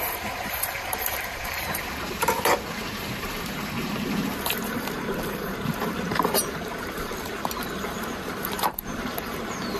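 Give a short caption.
Liquid bubbling and simmering in a cooking pan, a steady hiss broken by scattered sharp clicks.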